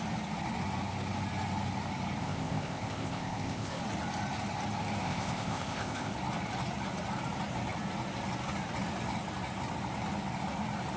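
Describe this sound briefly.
Drag-car engines of a 1969 Chevelle and the car beside it idling steadily.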